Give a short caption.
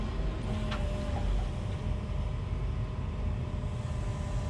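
Volvo EWR 150E wheeled excavator's diesel engine running steadily under working load, with the hydraulics whining at pitches that shift as the machine moves.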